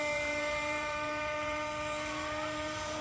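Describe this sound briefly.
Century Hawk Pro radio-controlled model helicopter spooling up.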